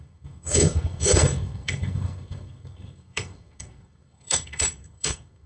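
Small metal clicks and clinks of a motorcycle gearbox gear fork being worked up and down to seat its pin in the shifter drum groove. A louder scraping handling noise comes about a half to one seconds in, and several sharp clicks follow near the end.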